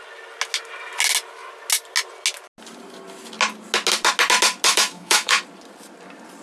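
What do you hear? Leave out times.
Sharp knocks and clicks as wooden parts and bar clamps are handled and fitted together.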